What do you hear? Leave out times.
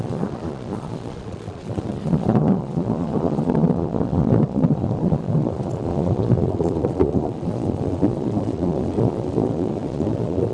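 Rolling thunder rumbling over steady heavy rain.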